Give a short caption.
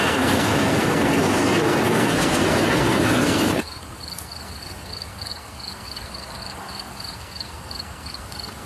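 CSX diesel freight locomotive sounding its multi-chime air horn for a grade crossing.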